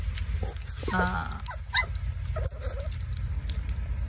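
Cane Corso puppies about four weeks old whimpering and squeaking, with one brief rising squeal about two seconds in, over a steady low hum.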